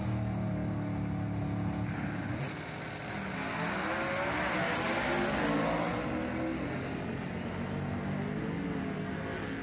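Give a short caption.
Drag race car engines running loud.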